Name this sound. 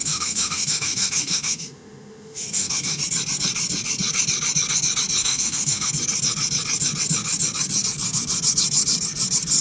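knife sharpening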